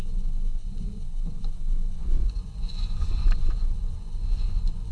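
Jeep Cherokee KJ crawling slowly up a sandy, rutted track, heard from inside the cabin: a low, uneven engine and drivetrain rumble that swells and dips, with a few faint knocks.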